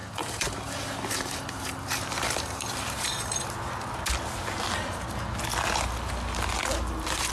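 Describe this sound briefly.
Hand tool scraping at a dense mat of tree roots and crumbled concrete in a failed septic distribution box, with several sharp knocks spread through it and a steady low hum underneath. The roots have completely blocked the box.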